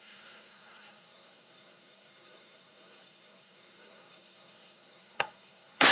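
Steady electrical hum, then near the end a hammer strikes a nail held as a makeshift center punch on a metal plate: a light tap followed by one sharp metallic blow with a brief ring.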